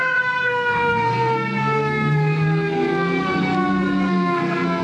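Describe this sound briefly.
Fire apparatus sirens.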